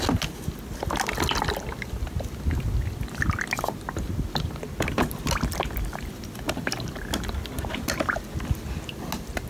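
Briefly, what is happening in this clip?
Wet cloth rubbing and wiping the paint film on a hydro-dipped plastic Nerf gun over a tub of water, with small splashes and scattered clicks of plastic.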